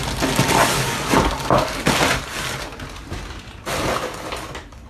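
Plastic packaging crinkling and rustling as a long cardboard kit box is pulled out and handled. There is one sharp knock about one and a half seconds in, and the rustling tails off in the second half with one brief burst near the end.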